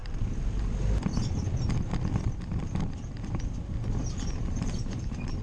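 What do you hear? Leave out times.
Willys CJ-2A Jeep's four-cylinder flathead engine running as the Jeep drives over rough dirt.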